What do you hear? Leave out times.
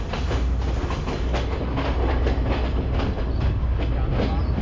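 Passenger train running, heard from on board beside the carriage: a steady deep rumble of the running gear, with the wheels clacking over rail joints again and again.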